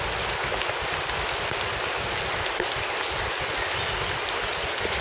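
Rain falling steadily, an even hiss with many small drops pattering, and two louder single drips about one and a half and two and a half seconds in.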